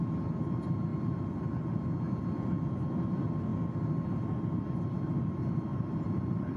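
Steady cabin roar of a Boeing 737 MAX climbing out, heard from a window seat by the wing: the low rumble and rush of its CFM LEAP-1B engines and airflow, with a thin steady tone above it.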